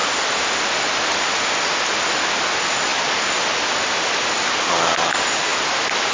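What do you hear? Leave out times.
Steady forest background hiss with faint high-pitched chirps.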